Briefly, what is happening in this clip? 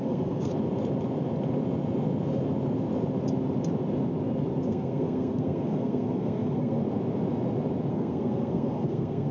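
Jet airliner cabin noise heard beside the wing: steady engine and airflow noise with faint hums, first aboard an Airbus A320-family jet.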